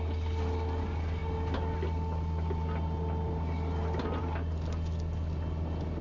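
Excavator engine running steadily under load while a boom-mounted hydraulic brush-cutter head chews through dry brush, with scattered cracks of cut stems and debris. A high steady whine over the engine drops out about four and a half seconds in.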